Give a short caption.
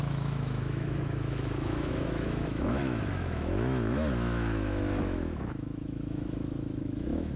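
Dirt bike engine running hard in an off-road race.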